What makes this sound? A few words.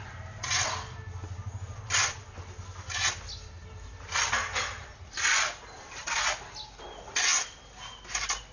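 shovel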